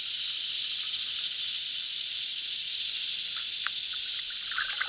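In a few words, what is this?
paddle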